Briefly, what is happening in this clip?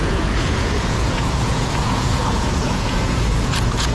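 Road traffic at a busy roundabout.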